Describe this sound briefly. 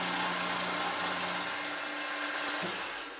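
Optimum MB4 mill-drill running an end mill through an aluminium casting under power feed: a loud, steady machining whine with the noise of the cut.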